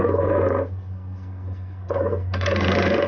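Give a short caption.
Steel gear parts clinking and scraping as they are worked by hand on the mainshaft of a Nissan Patrol manual gearbox, in two bouts of rattling, over a steady low hum.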